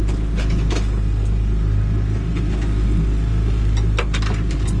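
Boat's outboard motor running, a loud steady low drone, with a few light knocks from the boat.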